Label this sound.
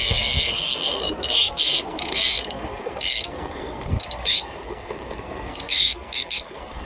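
fishing reel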